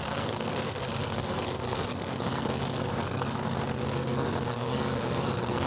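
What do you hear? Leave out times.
Super modified four-wheel-drive pulling truck's engine running steadily.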